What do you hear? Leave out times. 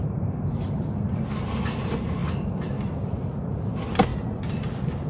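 A steady low engine hum runs throughout, with a sharp click now and then while the sewer camera's push cable is drawn back.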